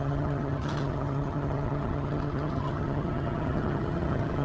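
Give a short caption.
Mercedes-Benz Citaro city bus's rear-mounted engine idling steadily while the bus stands at a stop, heard from close behind the engine compartment.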